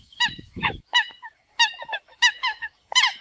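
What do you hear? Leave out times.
Eurasian coots calling.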